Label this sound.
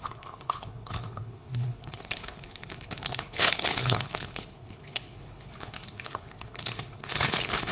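candy wrapper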